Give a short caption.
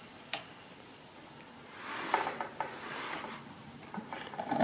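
Mechanical clicks and clunks from a Schubert DRV pinwheel calculator's clearing mechanism as its clearing lever is worked.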